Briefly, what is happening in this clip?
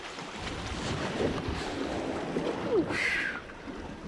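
Sea waves washing and swirling among shoreline rocks.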